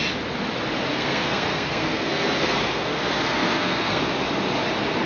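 City street ambience: a steady rumble of traffic noise that swells a little a few seconds in.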